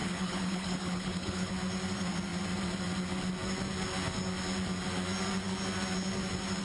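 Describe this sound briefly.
Motor and propeller of a radio-controlled model aircraft, heard from a camera mounted on it: a loud, steady hum that holds one pitch, under a rush of air noise.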